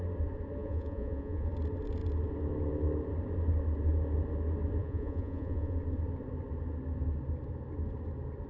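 Volkswagen Golf GTI being driven at speed, heard from inside the cabin: a steady deep drone of engine and road noise. The higher engine note fades about two and a half seconds in.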